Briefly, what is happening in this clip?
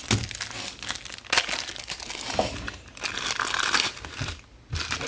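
Plastic wrapping on trading-card boxes and packs being torn and crinkled open, with scattered clicks and knocks.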